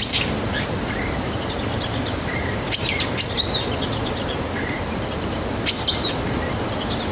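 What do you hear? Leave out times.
Male bull-headed shrike singing its subsong: a long, rambling run of short, high chirps and quick sweeping notes in irregular clusters.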